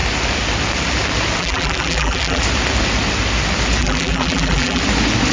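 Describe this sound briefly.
Steady rain pouring onto a water-covered paved driveway and garden foliage, an even hiss of splashing drops.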